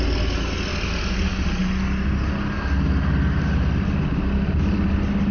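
Small boat's outboard motor running steadily under way, getting a little louder about two and a half seconds in.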